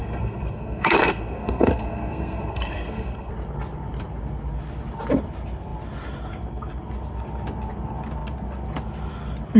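Small metal hand tools, a screwdriver and needle-nose pliers, being handled on a work table: a sharp metallic clatter about a second in, a smaller knock just before two seconds, then a few faint taps.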